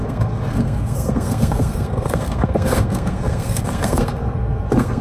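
A cardboard shoebox handled and opened close to the microphone: low handling rumble with a few faint knocks and rustles.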